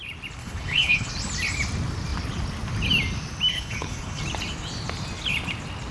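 Outdoor park ambience fading in: birds chirping in short repeated calls over a steady low rumble, with a few faint ticks.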